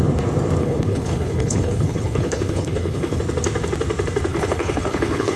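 A steady low rumble with a fine flutter, picked up by a handheld karaoke microphone held close to the mouth.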